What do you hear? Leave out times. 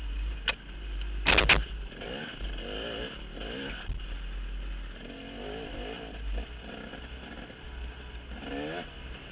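Dirt bike engine being ridden over rough rocky trail, revving up and dropping back again and again as the throttle is worked, with a heavy wind rumble on the microphone.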